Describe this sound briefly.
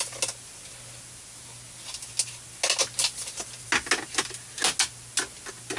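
Scattered clicks and light clatter of small plastic craft supplies being handled and set down.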